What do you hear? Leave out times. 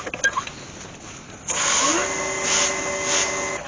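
Wood lathe running while a cloth is held against the spinning walnut piece to apply finish.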